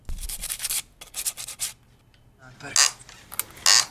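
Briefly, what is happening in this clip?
Hand woodworking on a small wooden piece: a hand tool scrapes along the wood's edge in quick strokes.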